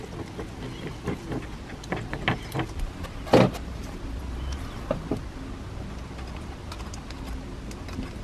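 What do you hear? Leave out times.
Workbench handling noises as a metal grease gun is brought to a spiral jack's greased housing: scattered light clicks and knocks.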